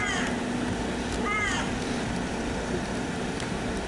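Two short animal calls, each falling in pitch, about a second and a half apart, over a steady low hum, with a single faint click near the end.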